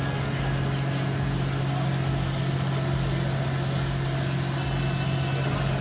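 MV Coral Geographer's engines and machinery running with a steady, deep hum as the cruise ship moors alongside the quay.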